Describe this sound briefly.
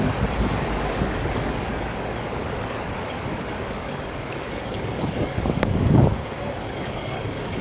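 Road traffic.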